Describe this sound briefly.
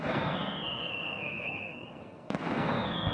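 Daytime fireworks display.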